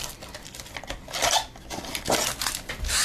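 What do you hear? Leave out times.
A trading-card mini-box and its silver foil packaging being torn open and crinkled by hand: a run of short, irregular tearing and rustling sounds.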